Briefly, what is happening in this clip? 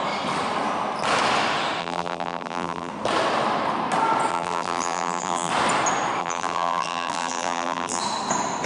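A rubber handball being struck by hand, smacking off the front wall and bouncing on the court floor in a rally, with each hit echoing around the large hall.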